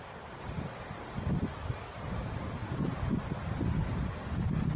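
Wind buffeting the microphone in irregular low gusts, growing stronger after about a second.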